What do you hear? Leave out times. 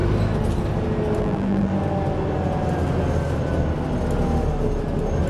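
Scania double-decker bus's diesel engine heard from inside the passenger saloon, being worked hard.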